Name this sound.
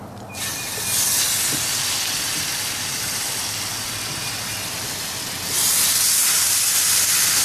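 frying fish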